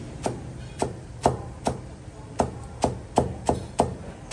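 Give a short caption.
Chinese cleaver chopping green herbs on a thick plastic chopping block, each stroke a sharp knock of the blade on the board.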